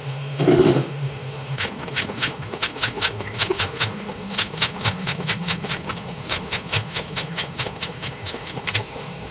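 Kitchen knife chopping fresh coriander on a wooden cutting board: a quick, even run of sharp taps lasting about seven seconds. It is preceded by a soft thump or two.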